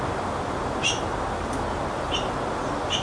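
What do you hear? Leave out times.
Small songbirds giving short, high chirps, scattered singly and in quick twos and threes, over a steady background hiss.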